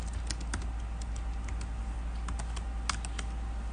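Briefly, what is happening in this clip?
Typing on a computer keyboard: irregular key clicks, bunched in quick runs, over a steady low hum.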